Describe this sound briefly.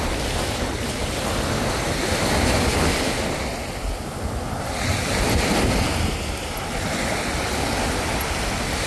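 Small Caribbean Sea waves breaking and washing up a sandy beach.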